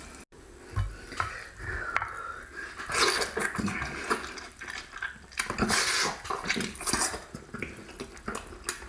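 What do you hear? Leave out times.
Close-miked eating sounds: a man biting, chewing, lip-smacking and sucking on braised pig's trotters in sauce, in irregular bursts.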